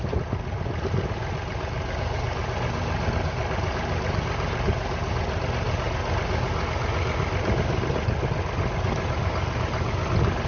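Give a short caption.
1961 Massey Ferguson 35's 2.5-litre three-cylinder diesel engine running steadily under load while the tractor pulls a plough.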